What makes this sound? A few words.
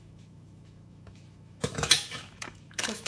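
spoon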